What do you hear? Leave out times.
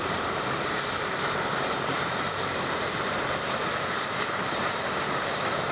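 Eurocopter BK 117 rescue helicopter running on the ground before takeoff: twin turbine engines giving a steady high whine and rush, with the rotors turning.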